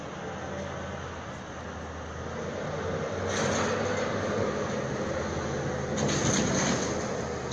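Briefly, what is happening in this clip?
BelAZ 75710 450-tonne mining dump truck's diesel engines running steadily as it drives over a car.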